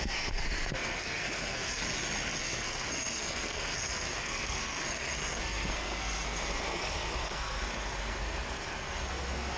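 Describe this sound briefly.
Steady splashing hiss of pond fountain aerators spraying water.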